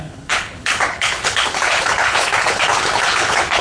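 Congregation clapping, starting about half a second in and going on steadily.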